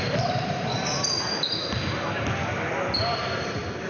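Live basketball game sounds: sneakers squeaking on the hardwood court in short high chirps, a basketball bouncing, and players' voices in the gym.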